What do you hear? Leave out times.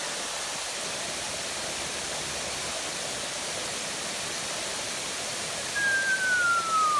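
Small waterfall splashing down over rocks: a steady rushing hiss.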